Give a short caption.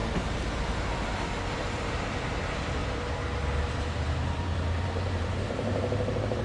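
FS E.652 electric locomotive running with a loud, even rushing noise that slowly fades.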